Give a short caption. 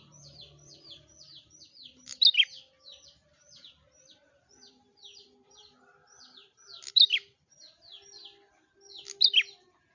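Prenjak songbird calling without pause.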